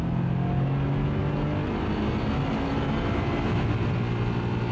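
Car engine running while driving, heard from inside the cabin, its note dropping about two seconds in.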